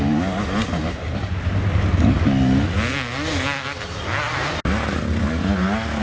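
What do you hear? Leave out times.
Enduro motorcycles revving hard as they pass one after another on a dirt forest track, the engine pitch rising and falling repeatedly, with spectators' voices mixed in.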